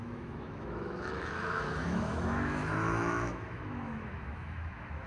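A car engine revs up, its pitch rising for a couple of seconds and falling away about three seconds in, over a steady low engine rumble.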